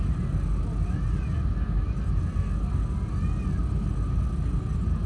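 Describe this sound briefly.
Jet airliner cabin noise on final approach, heard from a window seat over the wing: a steady, loud rumble of engines and airflow with a constant whine.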